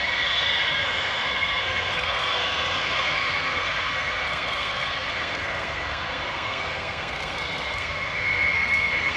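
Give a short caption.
Boeing E-3 Sentry AWACS taxiing on its four Pratt & Whitney TF33 turbofans: a steady jet whine over a broad roar.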